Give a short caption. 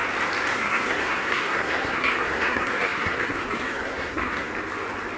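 Audience applauding.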